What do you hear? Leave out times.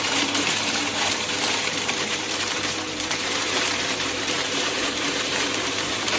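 Hoover Breeze Evo upright vacuum cleaner running steadily as it sucks up scattered potting soil from a rug, with a crackle of grit going up the nozzle.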